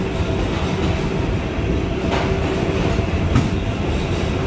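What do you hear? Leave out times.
Inside an R188 subway car running through the tunnel: a steady rumble of wheels on rail with a constant whine from the running gear and an occasional sharp click.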